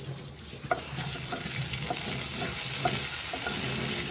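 Cumin seeds sizzling in hot oil in a nonstick frying pan, getting louder as they roast. A wooden spatula stirs them, its strokes clicking about twice a second.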